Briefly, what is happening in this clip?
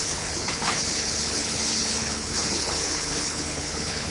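Diesel engines and hydraulics of grapple-equipped Caterpillar material handlers working a scrap metal pile: a steady running hum with a hiss on top and a few faint metal clanks.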